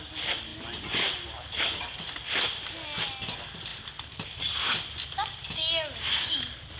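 Footsteps on a dirt and gravel campground at a walking pace, a short knock about every two-thirds of a second, with faint children's voices in the background.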